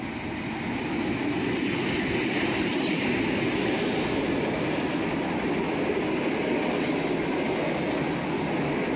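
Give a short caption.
PKP EU07 electric locomotive and its passenger coaches rolling in along the platform.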